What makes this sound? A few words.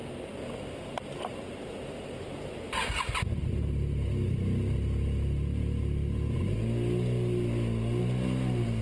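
snowmobile engine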